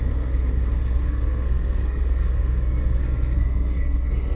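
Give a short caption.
Steady low rumble of a car on the move: engine and road noise, with two small bumps in it.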